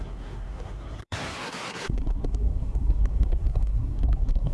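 Car driving, heard from a dashcam inside it: a loud, steady low rumble of road and engine noise that starts abruptly about two seconds in. Before it comes quieter traffic noise, cut off by a brief drop and a short burst of hiss.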